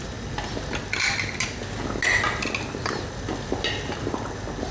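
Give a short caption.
Metal jar lids being dropped into a stainless steel pan of boiling water, clinking against the pan: several light, separate clicks.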